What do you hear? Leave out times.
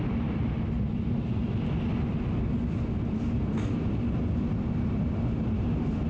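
Interior running noise of an N700A-standard N700 series Shinkansen at speed: a steady rumble with a low hum.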